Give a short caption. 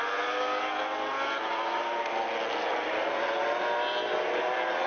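Several racing motorcycles lapping a circuit, heard at a distance. Their engine notes overlap and keep rising and falling as the bikes accelerate, shift and pass.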